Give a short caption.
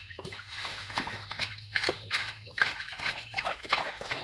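Shallow muddy water and wet mud splashing and squelching in a quick, irregular run as someone wades and digs through it.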